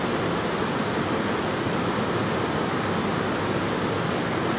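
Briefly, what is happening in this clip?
Steady, even rushing noise of ventilation air in an underground rail station beside a stationary double-deck commuter train, unchanging throughout.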